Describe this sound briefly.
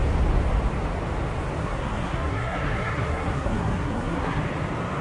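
Blizzard wind blowing steadily with a deep rumble.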